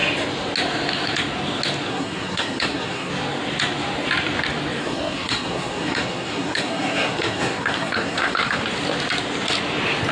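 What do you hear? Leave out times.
Hard plastic parts of a transforming toy car clicking and snapping as they are folded and handled: a string of sharp, irregular clicks.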